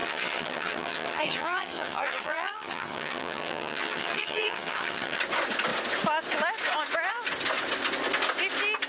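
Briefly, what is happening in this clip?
Rally car heard from inside the cabin at speed on a gravel road: the engine revs rise and fall again and again through gear changes, with stones and gravel clattering against the underbody.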